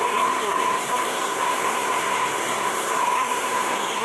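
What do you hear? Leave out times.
Handheld rotary sander with a foam sanding pad, an angle-grinder-type machine, running under load as it sands a surfboard.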